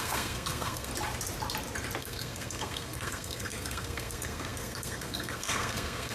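Small clicks and crackles of a plastic deli cup being handled and its lid opened, over a faint steady trickle of water. A louder rustle comes near the end.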